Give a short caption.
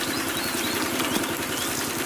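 A small motor running steadily with a fast, even buzzing pulse, driving the toy cement mixer truck's drum as it pours out black gravel.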